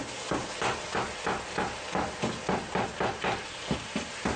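Slotted spatula chopping and breaking up ground turkey in a frying pan, knocking against the pan about three times a second, with the meat sizzling under it.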